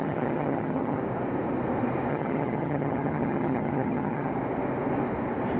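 Inside a JR Nippō Main Line local electric train running on the line: a steady rumble of wheels on rail with a low hum from the car. A few rail-joint clicks come in near the end.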